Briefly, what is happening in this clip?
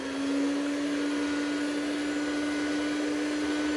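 Electric hand mixer with a whisk attachment whipping egg whites in a glass bowl.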